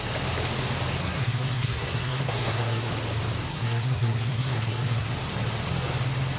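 A boat's motor running steadily underway, a low drone beneath the loud hiss of water rushing past the hull and wind on the microphone.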